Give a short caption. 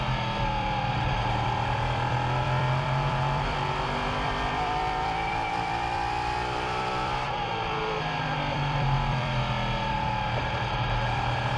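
Open modified race cars lapping an oval, their V8 engines easing off into the turns and accelerating out.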